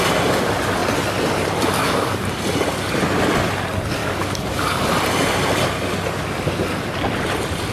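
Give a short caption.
Small waves washing ashore in irregular surges, with the engine of the training ship JS Kashima running as a faint steady low hum beneath them.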